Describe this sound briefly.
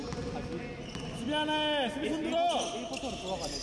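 Basketball being dribbled on a hardwood gym floor during a game, with repeated sharp bounces, sneakers squeaking and players shouting to each other now and then, in a large reverberant gym.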